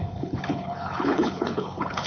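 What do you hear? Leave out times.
Wet fishing net being hauled by hand over the side of a small boat: irregular sloshing and dripping of water, with a few sharp clicks and a faint steady hum underneath.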